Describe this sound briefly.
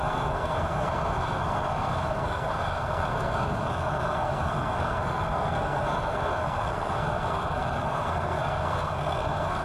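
Steady wind noise buffeting a bike-mounted action camera's microphone, with tyre and road rumble from a road bike being ridden.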